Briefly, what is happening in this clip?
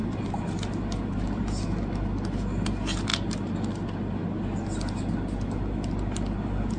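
Thin clear plastic photocard sleeves crinkling and ticking as cards are slid into them and handled.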